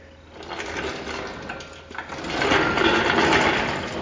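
A JEGS 1500 lb steel engine stand rolling on its swivel casters across a concrete floor. The rattling rumble starts about half a second in and grows louder in the second half.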